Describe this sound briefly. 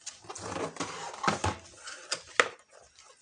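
Cardboard box being handled and opened by hand: scattered taps, knocks and clicks, with brief scraping of cardboard.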